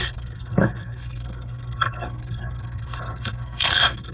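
Flush cutters snipping off soldered LED leads on a circuit board: a few sharp clicks, then a louder, longer clatter about four seconds in.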